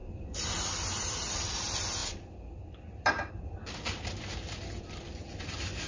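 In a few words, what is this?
frying ham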